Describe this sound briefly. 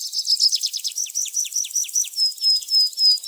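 Nature ambience of insects and birds calling.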